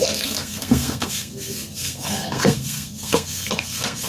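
A plastic spoon stirring and scraping a thick white slime mixture in a plastic bowl, with irregular knocks and scrapes. Water is poured in from a plastic bottle at the start.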